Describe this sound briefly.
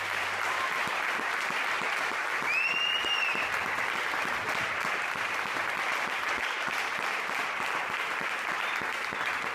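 Concert audience applauding, a dense steady clatter of many hands clapping.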